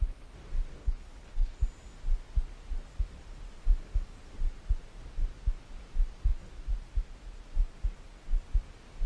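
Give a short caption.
Fish being scaled with a hand scaler on a plastic cutting board.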